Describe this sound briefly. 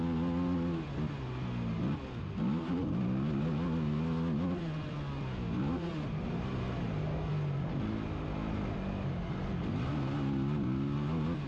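Off-road vehicle engine heard up close, revving up and dropping back again and again as it accelerates and changes gear.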